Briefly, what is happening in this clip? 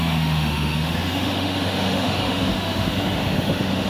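Kubota L4508 tractor engine running steadily under load while it pulls a rotary tiller through flooded paddy mud.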